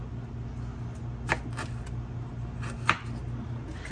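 A kitchen knife cutting fresh ginger root on a wooden cutting board: a few separate sharp knocks, two close together about one and a half seconds in and another near three seconds, over a steady low hum.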